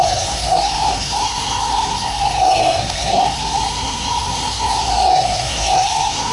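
A siren wailing, its pitch rising and falling slowly, about once every two and a half seconds.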